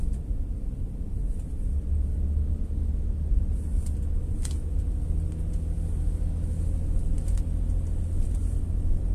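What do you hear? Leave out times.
Car driving on a paved road, heard from inside the cabin: a steady low rumble of engine and tyres, with a few faint clicks.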